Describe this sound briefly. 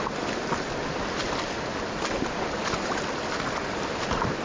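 River water rushing steadily, with short sharp clicks scattered throughout.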